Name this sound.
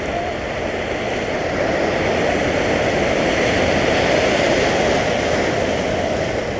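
surf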